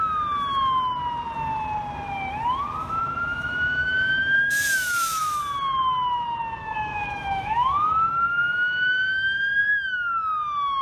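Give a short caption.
An NYPD Emergency Service Unit truck's siren wailing.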